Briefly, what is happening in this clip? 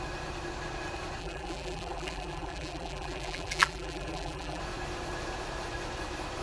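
Sharp, scattered clicks of a thin screwdriver prying at the housing of a small Mikuni diaphragm fuel pump, about eight in all, over a steady mechanical hum.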